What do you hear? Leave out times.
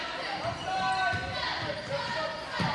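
Basketball game sounds in a gym: sneakers squeaking on the hardwood floor and a basketball bouncing a few times, with crowd voices behind.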